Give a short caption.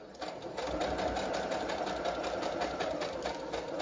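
Home sewing machine stitching a seam through layered quilt-block fabric, the needle working in rapid regular strokes.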